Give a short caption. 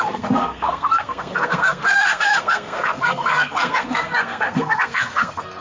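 Broody native hens in wooden nest boxes clucking and squawking in quick, choppy calls as a hand reaches in under them.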